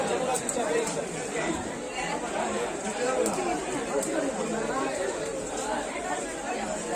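Busy market chatter: several voices talking over one another. A few light knocks of a cleaver on a wooden chopping block sound faintly beneath it.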